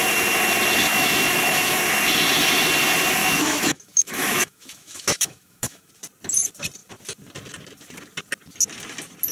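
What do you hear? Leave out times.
Chinese WM210V-type benchtop metal lathe running with a steady whine as its spindle turns the workpiece.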